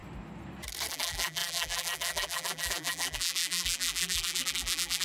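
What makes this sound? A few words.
hand sanding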